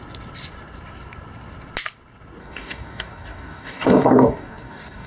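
Hands handling a scooter battery's wiring and its warning sticker: quiet rustling with a sharp click about one and a half seconds in, then a brief louder rustle about three and a half seconds in.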